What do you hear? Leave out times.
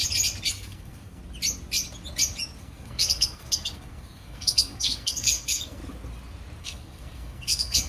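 A flock of lovebirds, Fischer's and blue opaline, chattering in dense bursts of shrill high chirps with short lulls between, and wings flapping now and then as birds fly about the cage. A low steady hum runs underneath.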